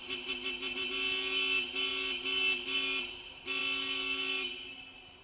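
A two-tone vehicle horn sounding inside a road tunnel, honked repeatedly in short toots and longer blasts with brief gaps between them. The honking stops near the end.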